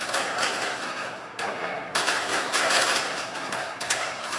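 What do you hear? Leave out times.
Indistinct voices, too unclear to make out words, with scattered light knocks and movement noise.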